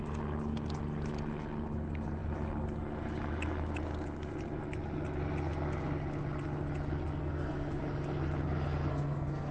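Helicopter flying overhead: a steady, loud hum of rotor and engine.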